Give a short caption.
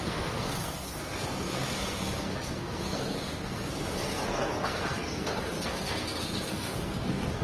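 Intermodal freight train's flat container wagons rolling past: a steady rumble of steel wheels on rail.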